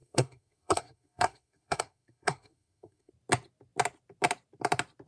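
Square silicone push-pop fidget toy (a 36-bubble poppet) being pressed bubble by bubble with the fingers: a string of sharp pops, about two a second, a short pause just past the middle, then quicker pops near the end.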